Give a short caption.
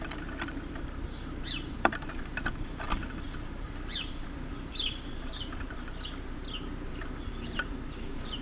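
Small birds chirping.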